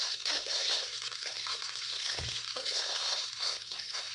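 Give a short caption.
A litter of puppies scuffling on a blanket and tugging a plush shark toy: steady rustling and scratching of fabric, with scattered small knocks.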